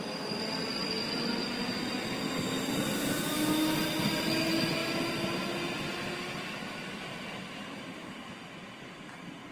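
ScotRail electric multiple-unit train running past the platform on steel rails, with wheel and rail noise and a steady high whine over lower motor tones. It is loudest about three to four seconds in, then fades steadily as the train draws away.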